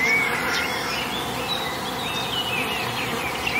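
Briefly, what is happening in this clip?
Outdoor garden ambience.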